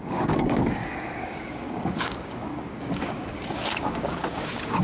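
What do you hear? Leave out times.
Irregular metal clanks and knocks as a Honda four-cylinder engine, with its clutch still bolted on, is shifted and heaved out of a car's trunk.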